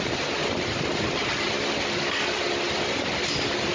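Steady fan-like hum with two sharp clicks about a second apart, from steel putty knives knocking and scraping against each other and the bucket lid as putty is worked on the blades.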